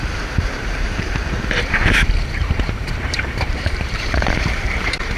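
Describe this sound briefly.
River water rushing and gurgling around an inflatable raft running through choppy rapids, with a few short thumps.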